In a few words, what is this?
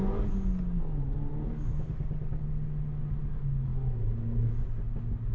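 car engine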